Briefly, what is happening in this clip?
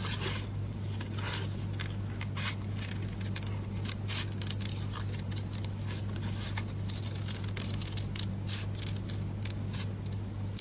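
Small craft scissors snipping around a stamped image in white cardstock (fussy cutting), with irregular short snips and paper rustling over a steady low hum.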